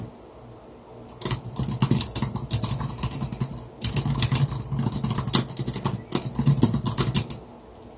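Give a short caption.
Typing on a computer keyboard in quick runs of key clicks.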